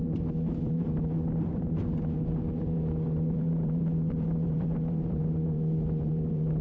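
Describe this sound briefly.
Motorboat engine running steadily through river rapids over rushing water and wind on the microphone.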